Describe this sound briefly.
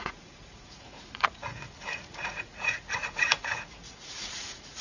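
Hands working a control inside an old rack-mount power supply.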